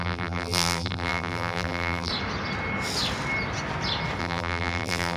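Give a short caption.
Small birds chirping.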